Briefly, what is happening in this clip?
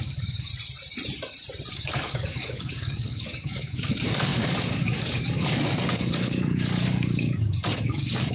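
Motorcycle engine running while riding over a rocky dirt road, with frequent rattles and knocks from the bike jolting over stones.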